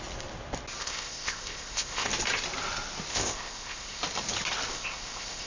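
Light handling noises: scattered soft clicks and rustles of small baby clothes and mesh laundry bags being handled.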